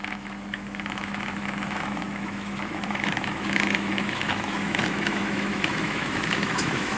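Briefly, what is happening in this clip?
Model train running along the track, a steady rush of motor and wheel noise with scattered clicks, growing louder as it approaches and passes close by.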